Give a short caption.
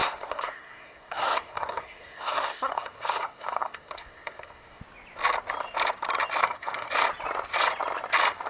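Skew chisel shaving a maple spool turning on a pole lathe.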